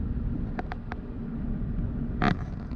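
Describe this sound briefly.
Hyundai Porter truck's diesel engine idling steadily, heard from inside the cab.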